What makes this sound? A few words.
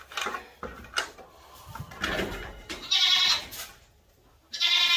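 goat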